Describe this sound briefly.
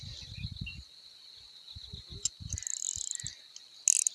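A cricket trills as a steady, continuous high note.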